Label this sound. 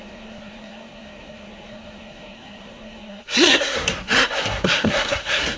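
person breathing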